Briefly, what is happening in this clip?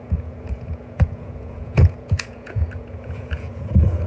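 A cardboard mailing box being handled and cut open with a red retail safety box cutter.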